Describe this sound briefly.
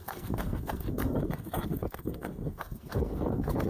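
Footsteps on a gravel path, a quick irregular crunching of steps.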